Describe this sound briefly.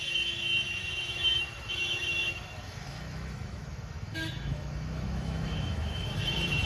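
Car horns honking in jammed traffic.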